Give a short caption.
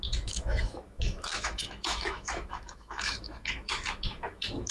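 Close-up eating sounds of juicy pomelo: wet chewing and lip smacking, a quick irregular run of short clicks with two brief lulls.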